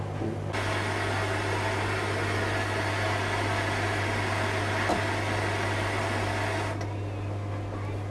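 Gas cartridge blowtorch burning with a steady hiss, cut off abruptly about seven seconds in as the valve is closed. A single sharp click about five seconds in.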